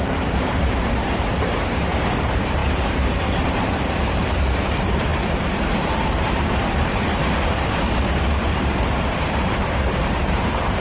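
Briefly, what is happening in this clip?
WDG4 diesel locomotive's two-stroke EMD engine running as it approaches and passes.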